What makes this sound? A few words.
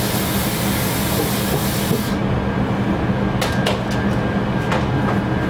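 wood lathe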